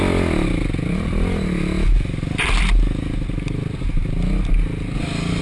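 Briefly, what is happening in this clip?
Dirt bike engine revving up and down as it rides a rough, muddy trail.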